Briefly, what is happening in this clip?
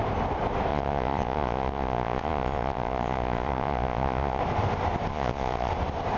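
MARTA rapid-transit train running, heard from inside the passenger car.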